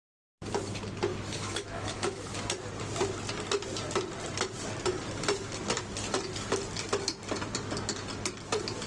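A steady low mechanical hum with many sharp clicks and knocks over it, starting about half a second in.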